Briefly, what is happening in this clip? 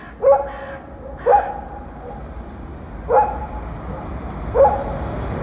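A Frecciarossa 1000 high-speed electric train passing at speed.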